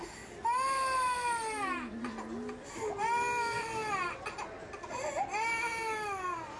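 Toddler crying hard in three long wails, each falling in pitch, the first starting suddenly about half a second in, while her ear is being pierced.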